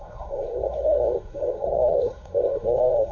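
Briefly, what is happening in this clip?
Many spotted doves cooing at once, their phrases overlapping without a break.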